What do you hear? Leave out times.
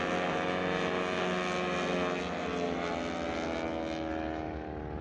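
A formation of North American T-6 Texan trainers flying overhead, their nine-cylinder radial engines and propellers droning loudly.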